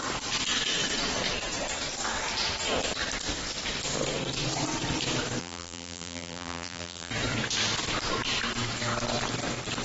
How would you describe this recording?
Very tiny sounds in the Hutberg abandoned undeground mine.